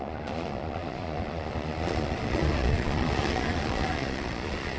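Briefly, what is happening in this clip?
Nishitetsu 3000 series six-car electric train passing through a station at speed without stopping.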